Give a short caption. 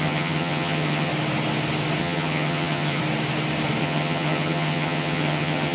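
Steady hum and fan whir of a running computer.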